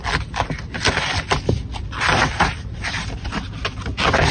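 Pages of a handmade paper junk journal being turned by hand: about five paper rustles and swishes, the loudest near the end.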